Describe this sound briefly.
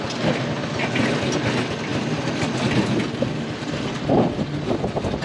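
Small motorbike riding along a paved road: steady running noise of the bike and tyres.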